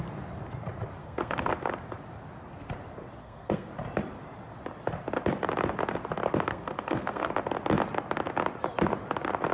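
Aerial fireworks display: shells bursting with sharp bangs, and a dense run of rapid pops and crackles that thickens from about four and a half seconds in.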